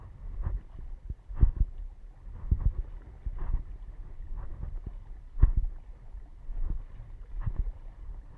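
A person wading through shallow water: a slosh and a low thump about once a second with each stride.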